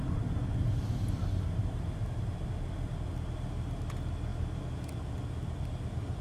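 Steady low engine and road noise inside a moving car's cabin, easing off slightly as the car slows.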